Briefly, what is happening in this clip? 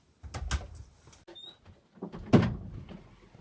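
Door and footstep noises as people come in through a front door and walk into a room: a series of separate thumps and knocks.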